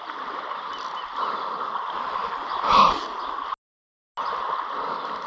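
Steady hiss of small waves lapping at the shoreline, with a brief louder swell about three seconds in. The sound cuts out completely for about half a second a little before four seconds in.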